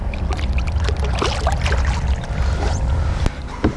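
Water splashing and trickling beside a kayak as a caught fish is let go, with scattered light clicks and knocks, over a steady low rumble.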